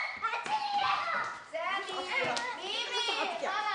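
Several children's voices, high-pitched and overlapping, as the children play and shout to each other.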